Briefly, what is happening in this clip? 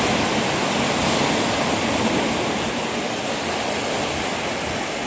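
Calm sea: small waves washing steadily against the rocks below, a soft rushing that swells and eases.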